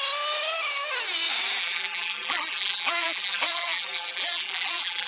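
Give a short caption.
Small glow-fuel engines of 1/8-scale nitro RC buggies racing, with a high whine. One engine climbs in pitch and holds it.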